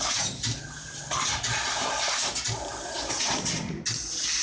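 750 W fiber laser cutting machine cutting thin stainless steel sheet: short hissing bursts about once a second as the head cuts one small hole after another, over a low hum.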